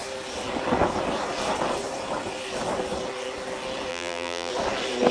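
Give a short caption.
Small narrow-gauge diesel locomotive running toward the listener, its engine a steady drone.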